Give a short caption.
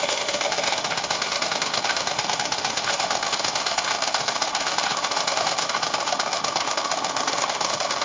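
Model vertical steam engine running on compressed air and driving a 1930s Doll & Co tinplate mill by a drive line: a steady, fast mechanical clatter of the engine and the spinning mill wheel that does not change.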